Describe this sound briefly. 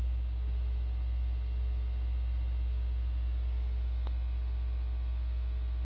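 Steady electrical mains hum, a low buzz with many overtones held at an even level.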